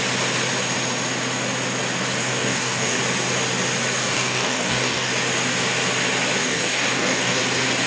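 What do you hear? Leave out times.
REMA two-blade sizing saw running free with its blades spinning and no cut. It makes a steady low motor hum with a thin, constant high whine over it.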